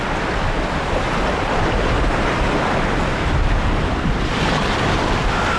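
Wind buffeting the microphone over choppy water, a steady rushing noise with a low rumble. It turns brighter and hissier for a moment about four seconds in.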